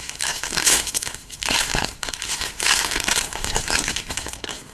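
A 2019 Topps Allen & Ginter baseball card pack wrapper crinkling and tearing as it is ripped open by hand, in a run of irregular crackles that thins out near the end.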